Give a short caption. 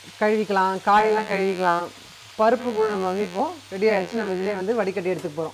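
Moringa leaves sizzling steadily in a frying pan, with a steady low hum underneath. A woman's voice talks in short bouts over it and is the loudest sound.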